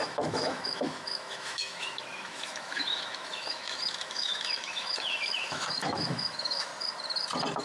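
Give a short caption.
An insect chirping in a steady, rapid pulse, over scattered knocks and clatter.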